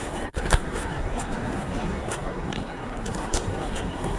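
Eating sounds: biting into and chewing a sauce-dipped pan-fried dumpling, with many short wet mouth clicks and a brief break about half a second in.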